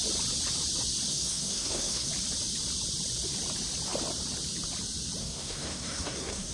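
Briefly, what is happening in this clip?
Small river waves lapping and splashing against a rocky bank, under a steady high hiss.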